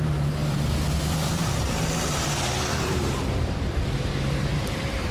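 City street noise cutting in abruptly a moment in: vehicle engines running with a steady low hum over traffic noise.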